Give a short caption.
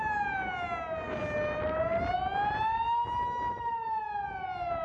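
Swiss civil-defence siren sounding the general alarm in a test.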